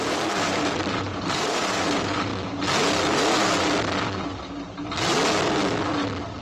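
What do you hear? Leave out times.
1982 Camaro's carbureted 305 cubic-inch small-block V8 crate engine being revved repeatedly, each rev rising and falling in pitch.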